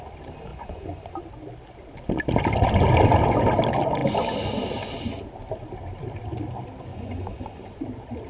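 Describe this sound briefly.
A scuba diver breathing through a regulator underwater.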